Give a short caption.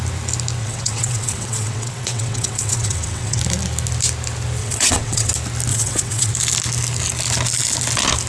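Plastic shrink wrap being torn and crinkled off a DVD case.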